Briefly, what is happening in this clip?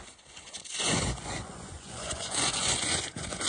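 Rustling and scraping of a parka's shell fabric and of packed snow as a person shifts about inside a quinzee snow shelter.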